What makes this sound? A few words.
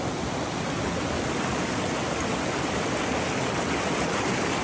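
stream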